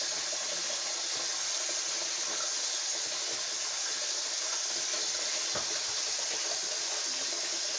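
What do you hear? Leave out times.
Water running steadily from a kitchen tap, filling a plastic bag.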